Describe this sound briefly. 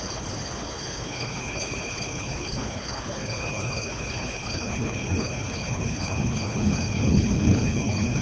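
Summer night chorus of crickets and other insects.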